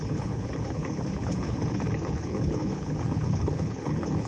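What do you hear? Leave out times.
Heavy rain falling steadily, a dense hiss of drops with fine pattering ticks throughout.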